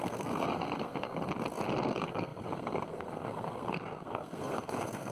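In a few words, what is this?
motorcycle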